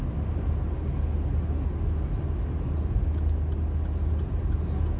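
A car being driven: a steady low rumble of road and engine noise.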